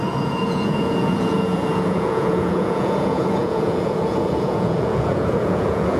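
Low-floor electric tram passing close by on street rails: steady rolling noise from the wheels with a steady whine over it.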